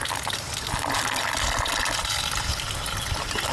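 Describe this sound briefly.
Water from a garden hose gushing into the spiral-riffled bowl of a small gold centrifuge, rinsing the gold-bearing dirt and concentrate down through the riffles during cleanout.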